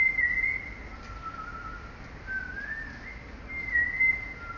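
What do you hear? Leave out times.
A person whistling a slow, wandering tune, one clear note at a time with slides up and down between notes.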